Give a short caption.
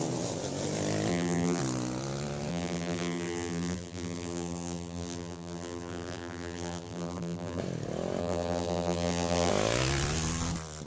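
Dirt bike engines revving and shifting as bikes race through a dirt corner one after another, the pitch rising and falling with each pass.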